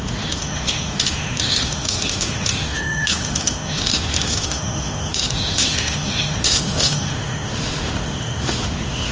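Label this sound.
birds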